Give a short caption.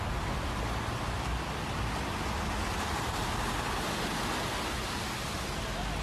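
Steady rushing noise of surf washing in at the waterline beside a grounded bulk carrier's hull, with a low rumble underneath.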